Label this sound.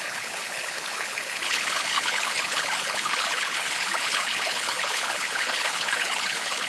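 stream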